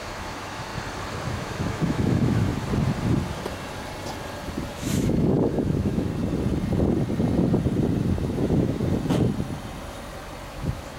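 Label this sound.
traffic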